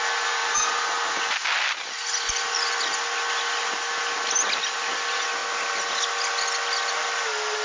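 Crane engine and hydraulics running under load with a steady whine. The pitch drops a little near the end. A couple of light clicks and a brief rush of noise about one and a half seconds in.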